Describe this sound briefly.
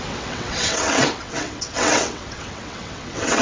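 Knife-cut kalguksu noodles being slurped into the mouth.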